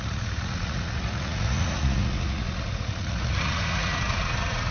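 Engines of a Mitsubishi Jeep and a stuck pickup truck running at low revs under load during a tow-strap recovery in sand, swelling briefly about two seconds in. A hissing rush rises near the end.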